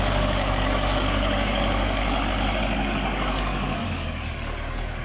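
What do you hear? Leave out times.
Zetor 6245 tractor's four-cylinder diesel running under load as it drives a trailed SIP Tornado 40 harvester, with the harvester's working parts adding a steady rushing clatter.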